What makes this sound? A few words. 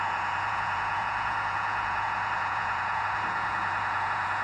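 model train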